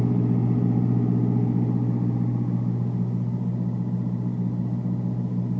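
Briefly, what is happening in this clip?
Carrier Vector 1800 trailer refrigeration unit running steadily with a constant diesel-engine hum, in cooling mode, pulling the trailer down towards a -21 °C setpoint.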